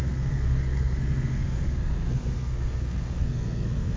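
Inside the cabin of a BMW M6, its V10 engine running at a steady pace: a low drone with road rumble and no revving.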